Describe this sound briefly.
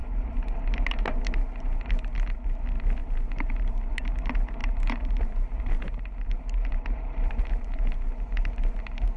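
Steady wind noise buffeting the microphone of a bicycle-mounted camera riding through rain, over the hiss of tyres on wet pavement, with scattered sharp ticks.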